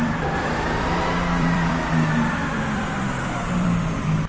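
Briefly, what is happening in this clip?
Ram heavy-duty pickup's Cummins inline-six diesel running on a chassis dyno, its tyres driving the rollers.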